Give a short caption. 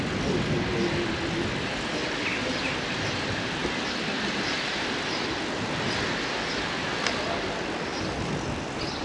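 Outdoor ambience with a steady low rumble.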